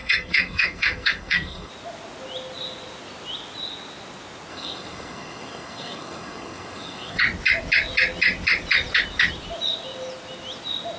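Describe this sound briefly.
House gecko calling.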